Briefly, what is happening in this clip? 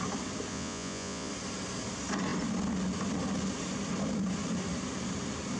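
Kobelco SK200 hydraulic excavator's diesel engine running steadily under load as the machine digs among river stones, with rushing water and a few knocks of rock.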